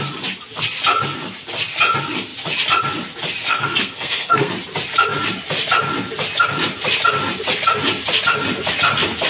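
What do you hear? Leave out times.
Old single-cylinder horizontal diesel engine with a heavy flywheel, just hand-cranked, running with a sharp knock on every stroke.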